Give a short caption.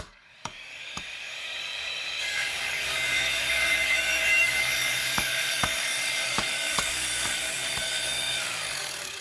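A quick run of knocks and scraping.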